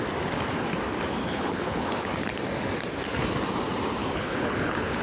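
Steady rushing of a forest creek, with a few faint clicks and rustles on top.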